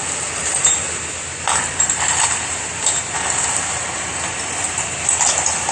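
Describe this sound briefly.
Small metal driver bits clinking and rattling in a plastic tub as a hand sifts through them: irregular light clicks.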